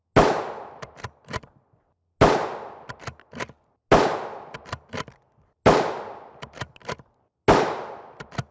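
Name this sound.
rifle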